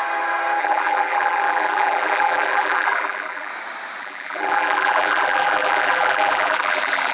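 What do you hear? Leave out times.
Horn of a CSX GE ES40DC freight locomotive sounding two long blasts as the train approaches.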